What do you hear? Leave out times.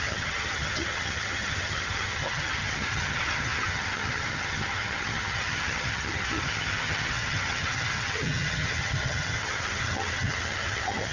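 Heavy rain falling steadily, an even hiss throughout.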